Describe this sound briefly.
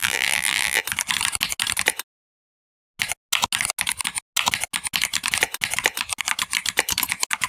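Fast typing on a computer keyboard.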